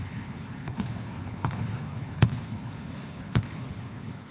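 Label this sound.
basketball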